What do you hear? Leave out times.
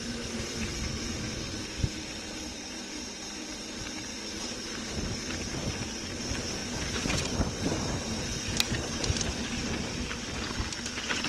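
Mountain bike riding fast down a dirt trail: a steady rush of wind and knobby-tyre noise over dirt and loose rock, with sharp knocks and rattles from the bike over bumps. It eases briefly late on as the bike slows.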